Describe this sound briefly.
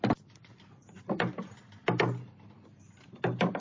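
Scattered sharp knocks and clatter of wooden workpieces being handled.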